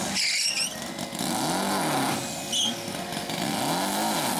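Air-cooled VW Beetle flat-four drag engine revved in three blips about two seconds apart, each rising and falling in pitch, with a couple of short high squeaks in between.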